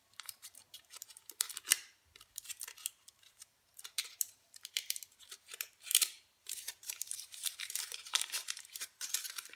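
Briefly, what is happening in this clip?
Paper sleeve and gold foil wrapper of a Cadbury Dairy Milk Silk Bubbly bar being peeled and torn open by hand: irregular crinkling and tearing.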